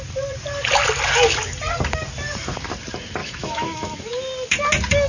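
Water splashing among voices, with a child's short, repeated calls and a few sharp clicks near the end.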